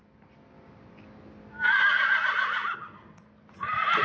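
A horse whinnying: one high, wavering call about a second long, starting about two seconds in, then a second call starting near the end.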